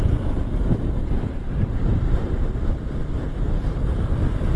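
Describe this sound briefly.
Wind rushing over the microphone of a riding Yamaha MX King 150 motorcycle, with its single-cylinder four-stroke engine running underneath at steady cruising speed.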